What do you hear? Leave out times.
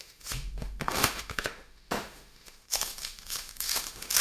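Trading card packs and their cardboard mini-boxes being handled and torn open: irregular rustling, crinkling and tearing of foil wrappers and cardboard, with a few brief drop-outs to silence.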